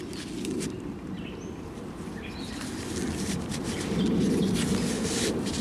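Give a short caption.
Rustling and dry crackling of hands working a split, hollow plant stalk stuffed with paper towel.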